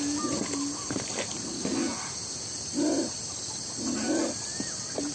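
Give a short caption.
King cobra hissing.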